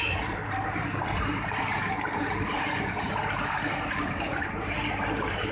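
Water buffalo wading through shallow river water, the water sloshing and splashing around their legs, over a steady low hum.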